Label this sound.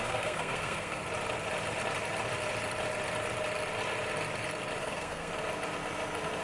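drill press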